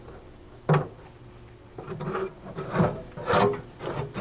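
Scraping and rubbing of the pellet grill's metal heat shield plate being worked loose and lifted out, with one sharp knock about a second in.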